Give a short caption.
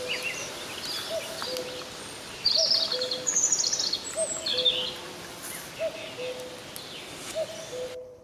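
Forest birdsong.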